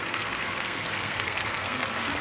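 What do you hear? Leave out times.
HO-scale model freight train rolling past close by, its small metal wheels on the track making a steady rolling rattle with faint clicks.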